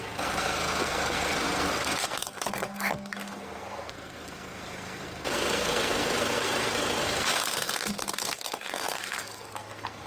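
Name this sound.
toy car crushing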